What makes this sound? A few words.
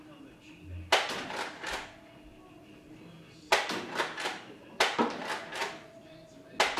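toy blaster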